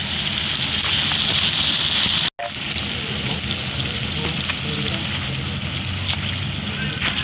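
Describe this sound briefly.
Snake meat sizzling steadily in a hot wok over a wood fire.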